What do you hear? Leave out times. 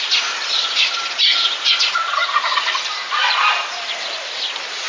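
Birds chirping and calling throughout, with a few short whistled notes.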